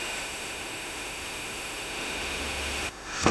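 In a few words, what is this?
door latch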